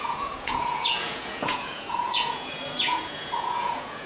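A bird chirping over and over: quick falling chirps alternating with short, steady whistled notes. There is one sharp click about one and a half seconds in.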